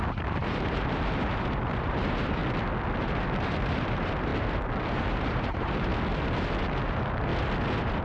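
Strong wind rushing over the microphone of a camera mounted on a road bike riding at about 47 km/h, a loud steady rumble that does not let up.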